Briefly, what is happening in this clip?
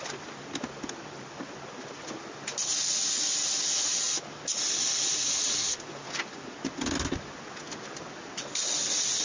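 TIG welding arc on 0.063-inch 3003 aluminum sheet.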